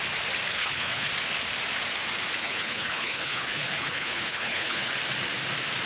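Heavy rain falling steadily onto puddled, muddy ground: an even, unbroken hiss.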